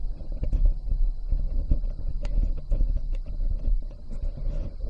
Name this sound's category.
Sound effects > Other